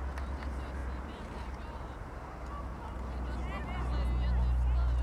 public skating rink in our town
28 December, ~18:00